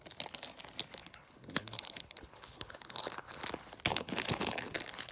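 Clear plastic zip bag crinkling and rustling as it is handled and pulled open, with sharp snaps about two seconds in and again about four seconds in.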